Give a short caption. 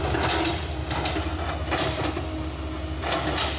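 Komatsu crawler excavator's diesel engine running steadily while it digs.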